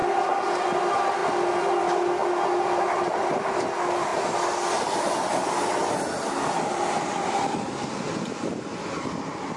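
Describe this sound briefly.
Renfe Alvia Class 130 (Talgo 250) electric trainset running through a station at speed without stopping.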